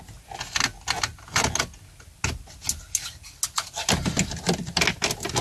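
Plastic clicking and rattling of a climate control unit and dash trim being handled and pressed into place in a 1998–2002 Honda Accord dashboard: a string of quick clicks and knocks, busier in the last couple of seconds.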